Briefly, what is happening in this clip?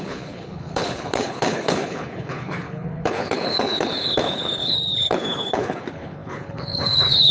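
Aerial fireworks going off in quick succession: sharp bangs at uneven intervals.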